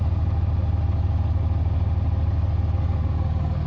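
Dodge Ram's Cummins diesel engine idling loudly, a steady low rumble with a fast, even pulse.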